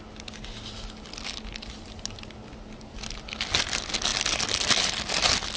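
Plastic bag crinkling over a hand as it smooths a bead of lap sealant along a roof vent flange. Faint rustling at first, turning into steadier, louder crinkling about three seconds in.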